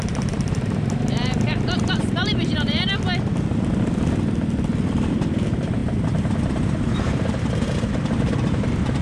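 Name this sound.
scooter engine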